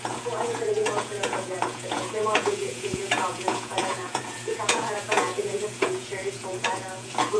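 Metal spoon scraping and knocking against a pan, several strokes a second, as sliced onions are stirred and sizzle in hot oil.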